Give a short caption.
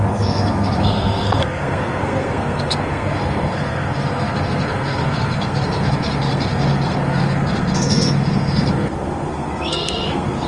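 Outdoor ambience with birds chirping and calling on and off over a steady background noise.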